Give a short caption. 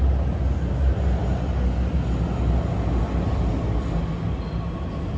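Line 6 metro train running into the station behind platform screen doors and slowing to a stop: a heavy low rumble that eases off gradually, with a faint steady ringing tone above it.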